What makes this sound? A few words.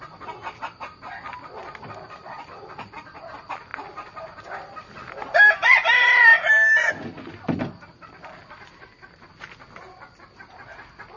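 chicken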